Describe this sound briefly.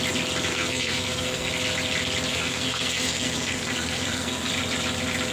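Cumin seeds sizzling in hot oil in a steel kadhai, a steady frying hiss. A steady low hum runs underneath.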